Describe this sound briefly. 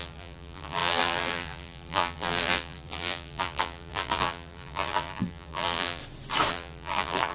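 Hands squeezing and crumbling clumps of damp, gritty sand-cement mix in a plastic bucket: irregular crunching and gritty crumbling, clump after clump.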